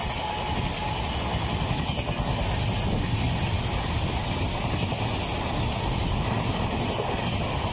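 LHB coaches of a Duranto Express rushing past at high speed: a loud, steady rush of wheels on rail and displaced air. The tail of the locomotive's horn dies away about a second in.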